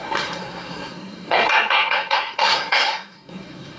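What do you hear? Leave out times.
A thin spatula knocking and scraping against a ceramic dish while chocolate chunks are mixed into cake batter.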